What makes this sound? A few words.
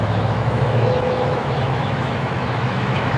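garbage truck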